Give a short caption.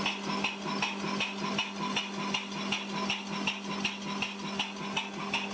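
Steam engine running on compressed air with its flywheel not yet tightened on.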